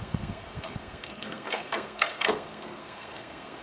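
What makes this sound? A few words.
wood lathe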